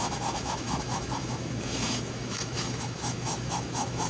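Graphite pencil sketching on paper: faint, quick, even strokes, with one louder click about two and a half seconds in.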